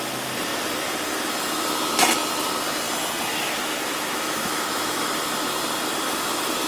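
A steady rushing hiss with a faint hum underneath, broken by two short, sharp clicks, one about one and a half seconds in and one near the end.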